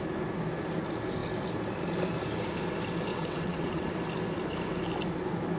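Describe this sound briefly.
Water poured from a jug into an aluminium pressure cooker onto horse gram.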